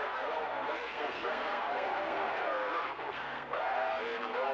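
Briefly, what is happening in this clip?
A CB radio receiving distant stations: garbled, overlapping voices over static.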